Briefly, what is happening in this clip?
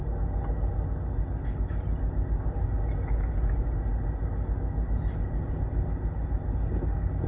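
Steady low outdoor rumble, with a few faint high ticks.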